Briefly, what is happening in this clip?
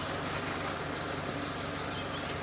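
Vehicle engine idling steadily, with faint high chirps now and then.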